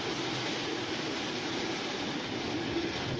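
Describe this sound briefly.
Ride-on miniature railway train running steadily along its track, heard from on board: a continuous, even noise of the wheels rolling on the rails.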